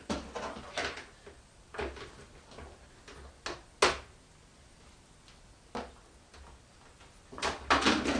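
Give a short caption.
A snake enclosure drawer or tub being pulled open and handled while a hatchling reticulated python is taken out. It makes a string of knocks, scrapes and clacks.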